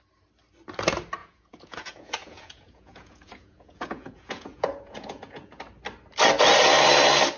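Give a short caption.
Cordless power ratchet running in three short bursts, undoing the air-intake fasteners.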